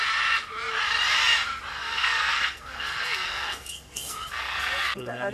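White cockatoo screeching: about five harsh calls of roughly a second each, one after another.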